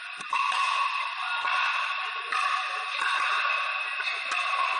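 Pickleball paddles hitting a plastic ball: a string of sharp pocks at irregular intervals, echoing in a large indoor hall, over a steady background din.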